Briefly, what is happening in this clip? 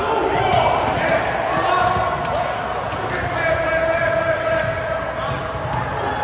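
Indoor volleyball rally in a large gym hall, echoing: players calling and shouting, with sharp smacks of hands on the ball and short high squeaks of shoes on the hardwood floor.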